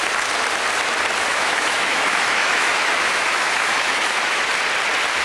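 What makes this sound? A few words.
applause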